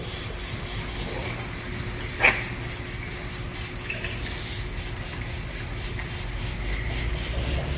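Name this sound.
airbrush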